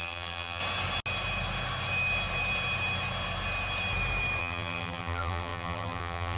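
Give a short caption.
Combine harvester and tractor engines running steadily in a corn field, a constant low machinery drone.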